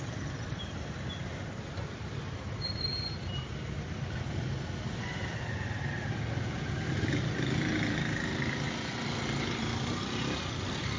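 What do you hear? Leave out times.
Street traffic.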